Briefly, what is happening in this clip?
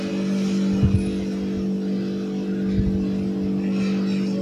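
Electric hand mixer running steadily, its beaters whipping eggs and sugar in a steel bowl, with a few low knocks along the way.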